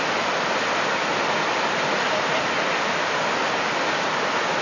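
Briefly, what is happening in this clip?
Alpine mountain river cascading as white water over rocks in a narrow rock gorge: a steady, unchanging rush of water.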